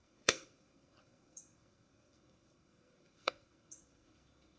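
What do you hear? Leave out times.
Small wooden fly boxes being handled and set down on a wooden tabletop.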